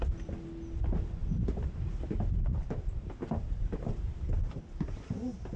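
Footsteps on brick and stone: irregular hard taps about two a second, over a low rumble on the microphone.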